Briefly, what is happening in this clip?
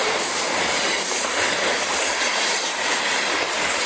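Freight train of long boxcars rolling past close by: a steady, loud rush of steel wheels on rail that does not let up.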